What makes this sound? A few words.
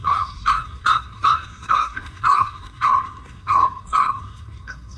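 turkey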